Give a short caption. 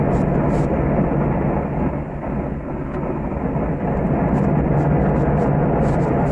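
Gas grill burners running under a tri-tip roast: a steady low rush of flame, with faint scattered pops from the cooking meat.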